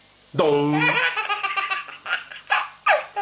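A baby laughing hard: quiet at first, then a loud burst of laughter about half a second in, a quick run of laughs, and several short breathy bursts near the end.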